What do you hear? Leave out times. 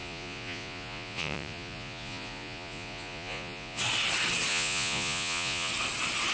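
Cold water spraying from a pull-out kitchen faucet sprayer onto a circuit board in a stainless steel tray, a steady rinse of the dish-soap wash.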